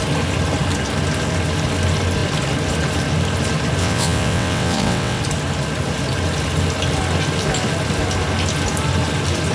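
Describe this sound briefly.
Chicken, onion and bell pepper sizzling steadily in a pan of sauce on the stove, with a few sharp clicks of a spoon against the pan.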